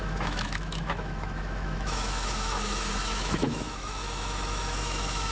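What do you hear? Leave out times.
Pilkemaster firewood processor running with a steady low drone while its saw cuts through logs in two long stretches.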